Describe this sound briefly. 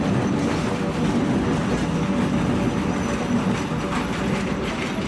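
Container freight train wagons rolling past on the rails: a steady rumble with repeated clicks of the wheels over the rail joints.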